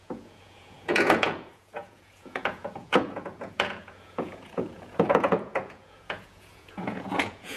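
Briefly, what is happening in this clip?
Metal socket extension, a bolt stuck in its greased socket, tapping and clicking against the metal and plastic around the headlight mount as it is fished down toward the lower bolt hole: scattered, irregular knocks and clatters in several short clusters.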